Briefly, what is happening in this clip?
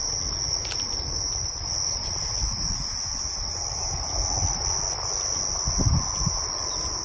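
Crickets chirping in a steady chorus, one continuous high trill, over a low rumble of wind on the microphone with a few soft thumps.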